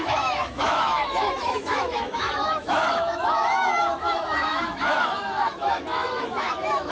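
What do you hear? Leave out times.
A group of men's voices chanting together in a rhythmic Sufi dhikr, loud and forceful.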